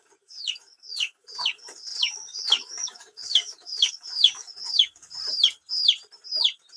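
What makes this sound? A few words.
duckling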